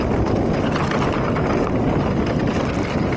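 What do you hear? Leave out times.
Wind buffeting the action camera's microphone at speed on a mountain-bike descent, mixed with the tyres rolling over the dirt trail and the bike rattling over bumps.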